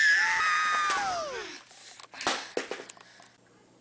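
A person's high-pitched scream, held for over a second and then falling away in pitch, followed a moment later by a few sharp knocks.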